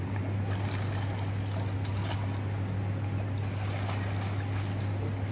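Water splashing and lapping from a swimmer's breaststroke strokes in a pool, over a steady low hum.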